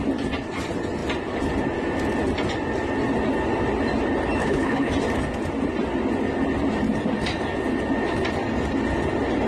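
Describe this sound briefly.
Nankai 7100 series electric train running at about 110 km/h: its traction motors give a steady high whine over loud wheel and track noise, with scattered sharp clicks of wheels over rail joints.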